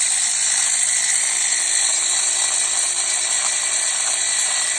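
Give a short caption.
Variable-speed angle grinder with a zirconia flap disc grinding a zinc boat anode, working against its hard white zinc hydroxide crust. It runs steadily, with a few brief dips in level. The crust is hard and slow to grind through.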